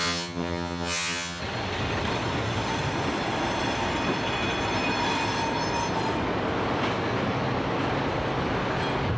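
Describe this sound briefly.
Burlington Northern GE C30-7 diesel locomotive sounding its multi-note air horn in a series of blasts.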